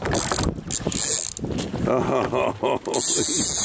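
Fishing reel ratcheting in rapid, uneven clicks as line is worked against a hooked fish, over a steady hiss.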